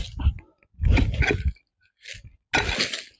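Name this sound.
pickaxe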